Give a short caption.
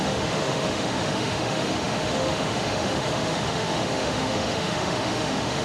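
Cabin noise of an Embraer 175 jet in its climb after takeoff: the GE CF34-8E turbofans and the rushing air make a steady, even hiss with one constant tone running through it.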